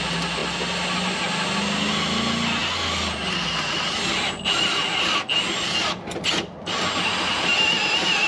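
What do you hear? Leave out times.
Cordless drill drilling out the rivets that hold a car's window regulator in the door, running in long stretches broken by several short stops.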